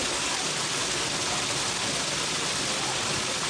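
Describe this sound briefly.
Water rushing through a canal lock's wooden gates, a steady, even hiss.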